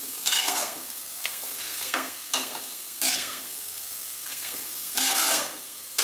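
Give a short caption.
Chicken and tomato curry sizzling in a kadai while a metal slotted spatula stirs and scrapes it in irregular strokes over a steady frying hiss. It ends with a steel plate set over the pan as a lid.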